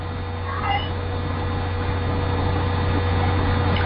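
Steady electrical hum and background hiss on an open video-call line, with a short, faint sound that bends in pitch about a second in.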